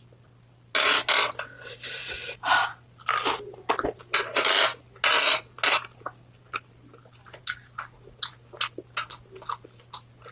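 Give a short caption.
Close-miked eating of grilled pork belly (samgyupsal): bouts of chewing and crunching bites, with scattered sharp clicks of metal chopsticks. A faint steady hum runs underneath.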